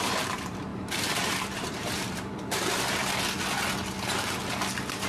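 Aluminium foil crinkling and crackling as hands fold and crimp it down over a pan, in spells broken by brief pauses about a second in and again about two and a half seconds in.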